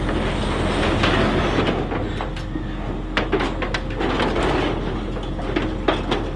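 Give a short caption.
DAF truck's engine running the hydraulics of its loader crane with a steady hum, as the grab lifts and drops scrap corrugated iron roofing sheets: repeated metallic clanks, crashes and scraping of sheet metal.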